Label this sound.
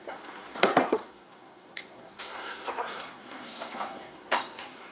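plastic cup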